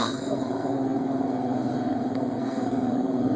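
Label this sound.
dog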